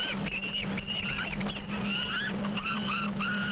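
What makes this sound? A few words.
gulls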